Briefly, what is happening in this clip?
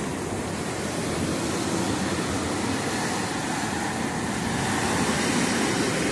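Black Sea surf breaking and washing against a concrete jetty and rocks.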